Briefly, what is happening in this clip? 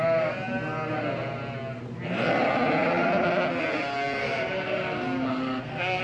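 Many sheep, ewes and lambs, bleating at once: a dense chorus of overlapping calls at different pitches.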